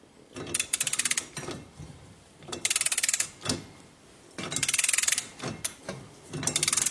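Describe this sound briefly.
A ratchet clicking in short bursts on its return strokes as it turns an inner tie rod tool, tightening a new inner tie rod onto the steering rack.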